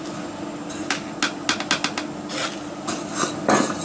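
A spoon clinking against a bowl as coarse salt and sugar are spooned in: several separate sharp clicks, the loudest near the end.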